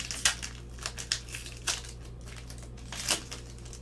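Foil wrapper of a trading-card pack being torn open and crinkled by hand: a run of sharp crackles, the loudest about half a second in and again past three seconds.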